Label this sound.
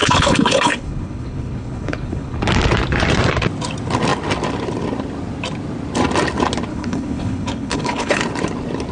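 water tap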